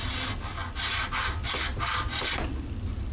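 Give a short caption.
A bass nut-slotting file rasping back and forth in a string slot of a Fender Precision Bass nut. It comes in runs of quick strokes.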